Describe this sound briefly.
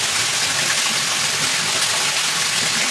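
Shallow forest stream trickling over rocks, with a steady high tone and a few sharp clicks.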